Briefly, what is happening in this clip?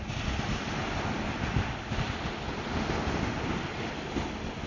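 Surf breaking and wind buffeting the microphone, over the steady drone of a jet ski engine out on the water.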